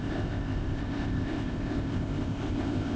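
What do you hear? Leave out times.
Ski boat's engine under way.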